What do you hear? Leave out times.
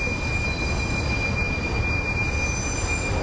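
Union Pacific autorack freight train rolling past, its wheels giving a steady loud rumble on the rail.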